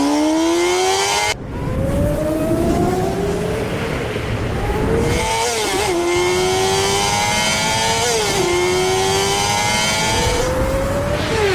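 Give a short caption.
Racing-car engines revving hard, their pitch climbing and dropping again and again.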